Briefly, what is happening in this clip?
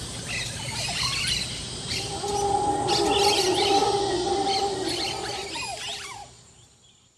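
Tropical rainforest ambience: birds calling and chirping over a steady high-pitched hum.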